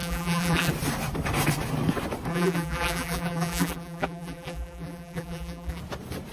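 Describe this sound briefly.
Light rustling and scraping of a faux-leather seat cover being pushed and tucked into the seat by hand, with scattered small clicks.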